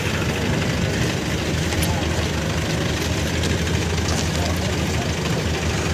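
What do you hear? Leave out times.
A vehicle engine idling with a steady low hum, under faint background chatter of voices.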